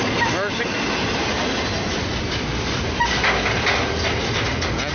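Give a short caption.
Loaded double-stack intermodal well cars rolling past close by on the upgrade, with steady loud wheel-and-rail noise and clickety-clack from the trucks. A few short, high squeaks come through now and then.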